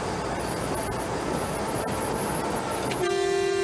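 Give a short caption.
Steady road and engine noise from inside a moving vehicle on a highway.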